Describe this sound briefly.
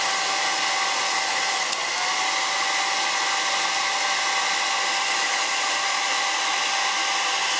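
Philips HP8116 hair dryer running steadily, with the whine of its small fan motor over the rush of air.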